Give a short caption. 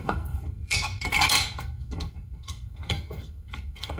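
Steel angle-iron brackets and bolts being handled and fitted against an electric hoist's sheet-metal housing: scattered metal clinks and taps.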